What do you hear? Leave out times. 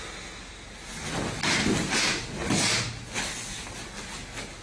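Irregular short thuds and slaps from two jiu-jitsu practitioners working techniques on a mat: gi cloth snapping, feet and bodies striking.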